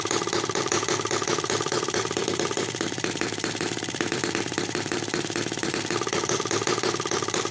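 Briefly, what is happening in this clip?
A 2.6cc single-cylinder four-stroke model gasoline engine running with a rapid, even firing beat through its small stainless-steel muffler.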